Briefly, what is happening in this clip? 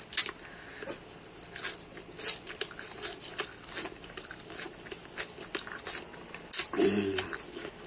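Close-up chewing and mouth smacking of a person eating rice and curry by hand, with many small irregular wet clicks.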